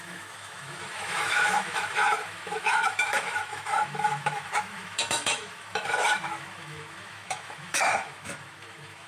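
Boiled chickpeas tipped from a bowl into spinach-tomato masala frying in an iron pan, over a steady sizzle, followed by a run of clinks and knocks from the utensils. A sharp knock comes near the end.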